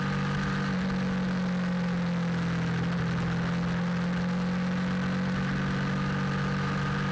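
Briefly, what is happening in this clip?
Motorcycle engine running steadily under way, its pitch rising and falling gently with the throttle, under a constant rush of wind noise.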